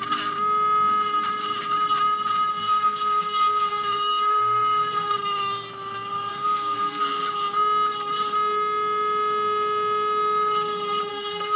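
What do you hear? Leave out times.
Small battery-powered electric screwdriver's motor running with a steady whine as it turns screws in a plastic casing.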